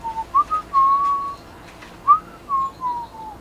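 A man whistling a tune: a run of short notes that rise and fall, with one longer held note about half a second in and a falling run of notes near the end.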